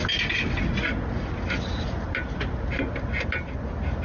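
Irregular metallic clinks and taps, about five of them, as a Ford Focus RS clutch pressure plate is shifted against the flywheel to line it up on its locating pegs.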